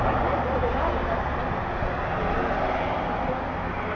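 Steady rush of road traffic from a nearby highway, easing off slightly toward the end.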